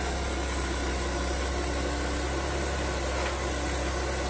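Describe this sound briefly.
Liebherr 904 wheeled material handler's diesel engine running steadily under hydraulic load, its low note shifting a few times as the boom and grab work.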